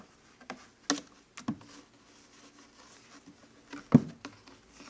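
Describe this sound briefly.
Kitten scrambling and pouncing inside a carpeted cat tower: several dull thumps and knocks.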